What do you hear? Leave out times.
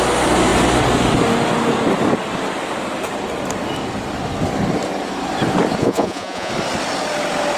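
Articulated lorry with a refrigerated trailer passing close by.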